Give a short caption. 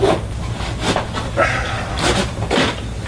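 Scattered light clicks and knocks from off-camera handling.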